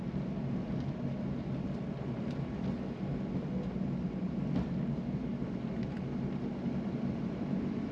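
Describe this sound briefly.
Airliner cabin noise from a Boeing 737-800 rolling along the runway after touchdown.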